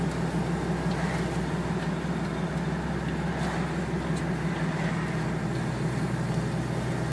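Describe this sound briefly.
Car engine and road noise heard from inside the moving car's cabin, a steady low drone.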